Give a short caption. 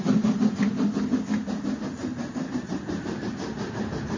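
Narrow-gauge steam locomotive running toward and past at close range, its exhaust beat rapid and steady.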